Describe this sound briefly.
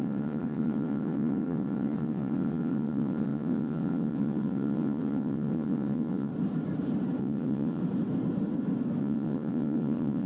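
Loud steady roar of a Southwest Airlines Boeing 737's jet engines and runway rumble, heard from inside the cabin during the landing rollout.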